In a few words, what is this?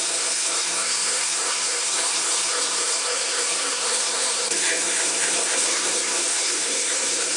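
angle grinder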